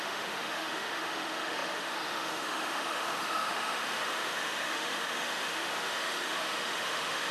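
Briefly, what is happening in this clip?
Handheld electric heat gun blowing steadily with a low fan hum, aimed at the outboard's flywheel to heat it loose for removal.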